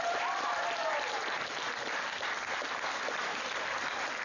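Audience applauding loudly, with a few rising-and-falling cheering whoops in the first second or so.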